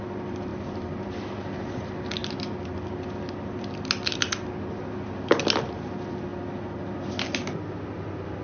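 Items being packed into a fabric backpack: a notebook and pens going into the bag, heard as a few short rustles and clicks, the loudest about five and a half seconds in. A faint steady hum runs underneath.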